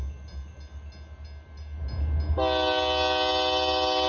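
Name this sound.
train horn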